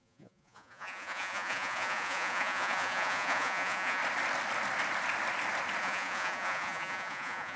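Audience applauding. The clapping starts about half a second in, holds steady, then dies away near the end.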